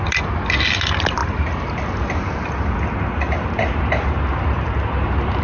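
Small splashes and drips of water as a toy car drops into a pool, with a few short sharp clicks about half a second and half a second in.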